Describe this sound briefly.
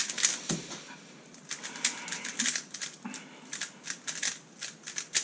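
Thunderclap v3 M magnetic 3x3 speedcube being turned fast: bursts of quick plastic clicking and clacking as the layers snap round.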